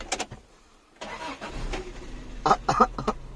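Daihatsu Feroza's four-cylinder petrol engine starting about a second in and settling into a steady idle, heard from inside the cabin.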